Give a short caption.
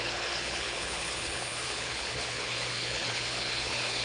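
Electric chop saw (miter saw) running and cutting down into a side-console leg.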